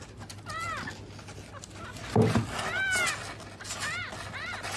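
Very young kitten mewing in short, high calls that rise and fall, several times over. A single sharp knock sounds about two seconds in and is the loudest thing heard.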